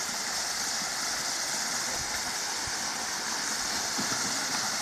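Steady rush of shallow river water running over rocks.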